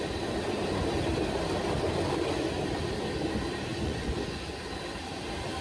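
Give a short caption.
Open-top ballast cars of a Union Pacific freight train rolling past close by.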